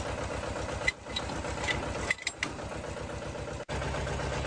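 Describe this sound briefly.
Small Mahindra tractor's diesel engine idling steadily.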